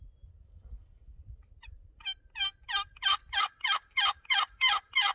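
A series of about ten raspy turkey yelps, about three a second, starting about two seconds in and growing louder toward the end.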